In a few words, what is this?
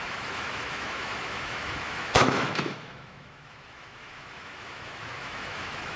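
rifle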